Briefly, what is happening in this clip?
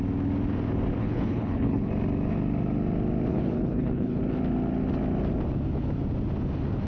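Harley-Davidson V-twin motorcycle engine and exhaust running on the road, the pitch rising as it accelerates through the gears several times and dropping back between shifts, with steady wind noise.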